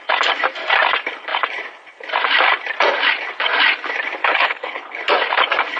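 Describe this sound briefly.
Shovels digging.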